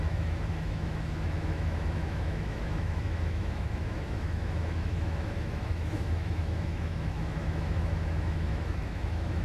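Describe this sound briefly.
MAN ND323F double-decker bus running: a steady low engine drone with road noise that swells and eases as it drives.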